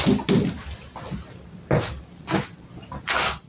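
A few faint, short knocks and rustles spread over a few seconds, about five in all: a person getting up from a seat and moving about.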